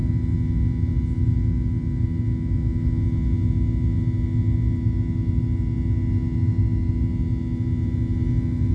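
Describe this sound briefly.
Airliner engines at take-off power heard from inside the passenger cabin: a steady rumble with a constant hum over it, unchanged through the take-off roll and the climb-out.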